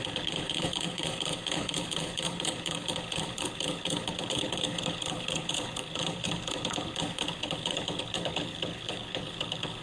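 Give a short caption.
Clockwork spring motor of a Pathé No. 34 gramophone running.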